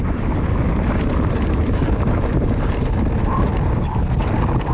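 Mountain bike riding down a rough trail: wind buffeting the microphone as a steady low rumble, with a rapid clatter of clicks and rattles as the bike runs over stones.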